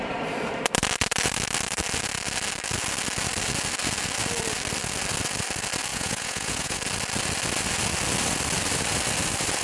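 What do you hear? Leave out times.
Handheld tube firework spraying sparks.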